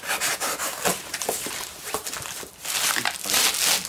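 Cardboard parcel opened by hand: irregular scraping and rustling of the box flaps, then bubble wrap crinkling as it is pulled out, the densest rustle about three and a half seconds in.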